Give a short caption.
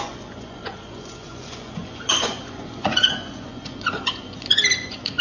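Capuchin monkey giving many short high chirps and squeaks, irregularly spaced, with some sharp clicks among them.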